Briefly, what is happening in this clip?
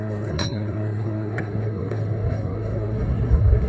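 Small metal parts of a disassembled hydraulic cab jack clinking as they are handled on a work table.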